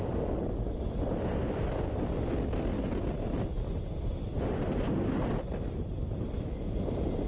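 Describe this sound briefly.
Wind buffeting a camera's microphone, a loud, steady rushing with uneven surges, while descending under an open parachute canopy.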